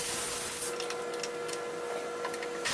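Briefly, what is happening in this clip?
Wrench-and-socket work on the vine trimmer's carriage bolts.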